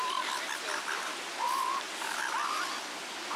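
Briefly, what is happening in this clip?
Northern elephant seal pups calling: about six short yelping calls, some bending up in pitch, over the steady noise of surf.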